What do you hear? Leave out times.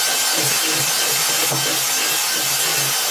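Panasonic electric hand mixer running at a steady speed, its beaters whisking melted butter into cake batter.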